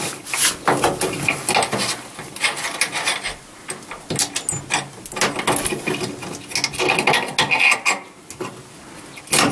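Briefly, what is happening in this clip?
Ratchet socket wrench clicking in quick runs as transport-lock bolts are undone from a 1988 Wiatka washing machine's cabinet, with scattered metal clinks of the bolts, washers and spacers being handled.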